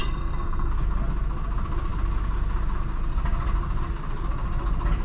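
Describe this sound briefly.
Car horn tooting.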